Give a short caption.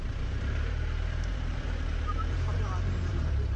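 Inside the cabin of a Tata Sumo driving a rough unpaved mountain road: a steady, loud, low engine and road rumble.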